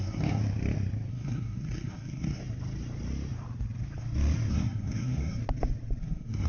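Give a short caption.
Sport ATV (quad) engine running and revving as it is ridden.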